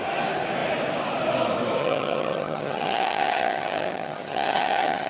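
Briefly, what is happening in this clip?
Large football stadium crowd, a continuous noise of thousands of voices with chanting swelling and falling.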